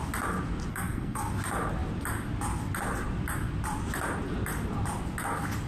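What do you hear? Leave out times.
Table tennis ball clicking in a steady rally, bouncing on the table and struck by a paddle in block practice.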